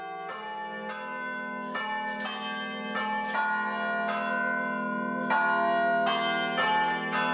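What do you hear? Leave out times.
Church carillon bells played by hand from a bar of pull-handles wired up to the bells, ringing out a tune.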